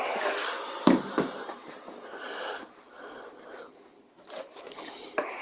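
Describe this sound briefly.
Steam iron hissing as a skirt dart is pressed on a sleeve board, with a few sharp knocks.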